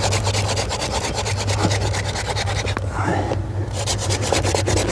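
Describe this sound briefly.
Hand-drill friction fire-lighting: palms rubbing fast back and forth on a thin spindle, which grinds in its notch in a wooden fireboard in quick, even scraping strokes.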